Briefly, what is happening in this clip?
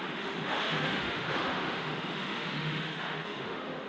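Hockey game being played in a rink.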